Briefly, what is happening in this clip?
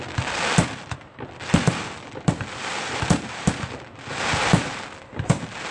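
A 2-inch, 50-shot consumer firework cake firing in a steady run.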